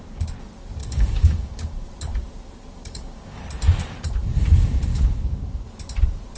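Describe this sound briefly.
Computer mouse and keyboard clicking irregularly while modelling, with soft low thumps in between.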